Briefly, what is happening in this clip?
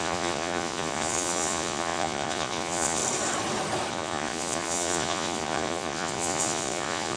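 Cycloid drawing machine running on its integrated 12-volt DC motor: a steady mechanical whirr of turning gears.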